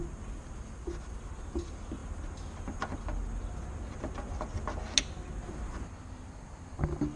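Light plastic clicks and rattles as the bulb holder and housing of a car's side marker lamp are handled and pressed together, with one sharp click about four and a half seconds in, over a low steady hum.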